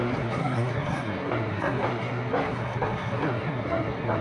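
Steady rumble of street traffic with a run of light, irregular clicks and taps over it.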